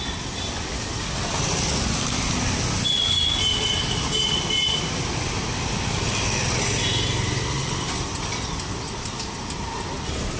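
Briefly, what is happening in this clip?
Street traffic: cars and motorbikes passing on a city road, a steady rumble.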